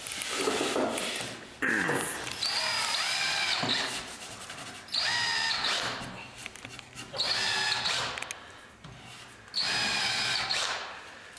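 Cordless drill running in about five bursts of a second or two each, whining as it bores or drives screws into the top of a wooden box.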